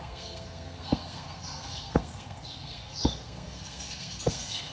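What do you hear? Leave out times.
Small birds chirping over and over in the background.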